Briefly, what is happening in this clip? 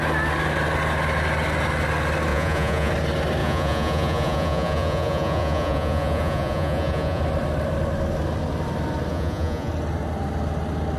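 Tracked rice combine harvester's engine running steadily as the machine drives along the road.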